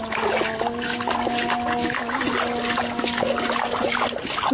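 Water splashing and sloshing as hands grab and scoop in shallow floodwater, with a fish pot being handled. A steady droning hum runs underneath and stops near the end.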